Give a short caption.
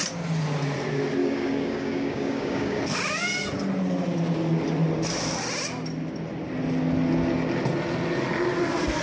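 GT race-car engines running in the pit lane, their pitch rising and falling.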